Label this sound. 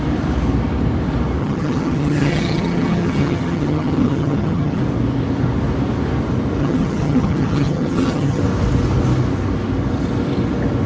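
car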